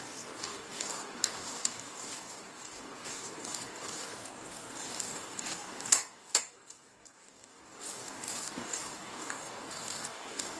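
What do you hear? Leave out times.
A hand mixing a thick, wet paste of ground urad dal with water in a glass bowl: steady squelching, with scattered sharp knocks of the hand against the glass.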